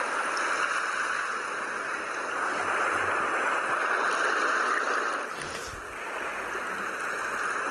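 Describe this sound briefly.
Sea surf at night.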